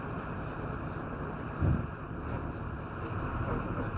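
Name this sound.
bus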